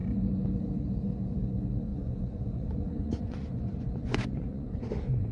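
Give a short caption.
Passenger train passing close by, a steady low rumble of its wheels and coaches on the rails.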